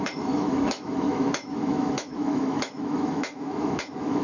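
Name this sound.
hammer on anvil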